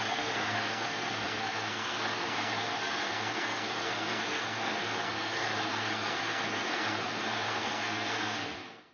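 Electric kitchen grinder running steadily at full speed, chopping garlic cloves into oil until the mixture is liquid. Its motor is switched off about eight and a half seconds in and winds down quickly.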